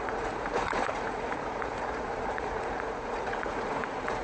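Bicycle being ridden along a street, heard through a chest-mounted action camera: a steady rush of tyre and road noise with small rattling clicks throughout and one louder knock about a second in.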